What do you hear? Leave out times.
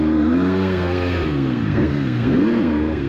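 KTM SX-F 250 four-stroke single-cylinder motocross engine revving hard and easing off again and again.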